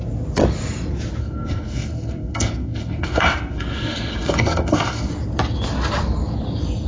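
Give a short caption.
Sliding-blade paper trimmer cutting cardstock.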